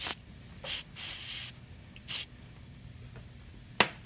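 Dental air-water syringe blowing short puffs of air to clear excess amalgam from a freshly packed filling: four hissing bursts in the first two and a half seconds, the longest about half a second.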